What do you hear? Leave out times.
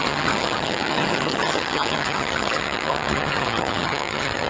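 Sea swell washing and swirling against the rocks below, a steady rush of surf that rises and eases.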